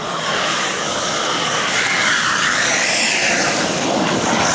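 Radio-controlled model airplane's engine rushing past in a low pass, swelling to a peak about two and a half seconds in and falling away. A few sharp clicks near the end.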